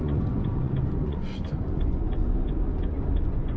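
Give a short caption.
Inside a Renault truck's cab, the diesel engine and road noise give a steady low rumble as the lorry rolls slowly through town.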